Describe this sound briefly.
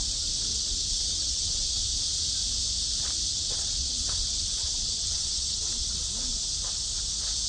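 Steady high-pitched chorus of insects, with faint distant voices and footsteps underneath.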